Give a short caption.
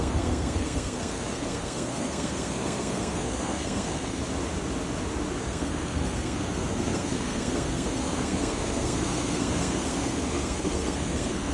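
WashTec gantry car wash at work on a car: rotating wash brushes turning against the bodywork and water spraying, a steady loud rushing noise.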